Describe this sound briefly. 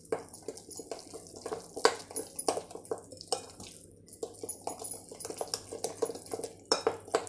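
Metal spoon stirring a thick yogurt-and-spice marinade in a bowl: irregular scrapes and clinks of the spoon against the bowl, with soft wet squishing.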